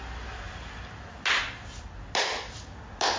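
Three single hand claps, slow and evenly spaced about a second apart, each sharp with a short ringing tail.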